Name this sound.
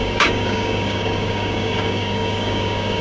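band saw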